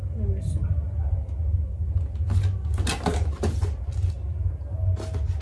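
Cardboard box flaps and paper packaging rustling and crinkling as they are handled, in a quick cluster of strokes past the middle, over a steady low rumble.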